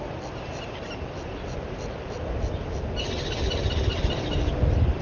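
Outdoor bush ambience at a waterhole: a high ticking about three times a second, a burst of high buzzing a little past the middle lasting under two seconds, and a low rumble that grows louder toward the end.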